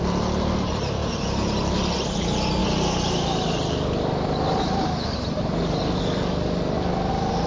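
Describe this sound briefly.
Go-kart engine running at speed, heard from on board the kart.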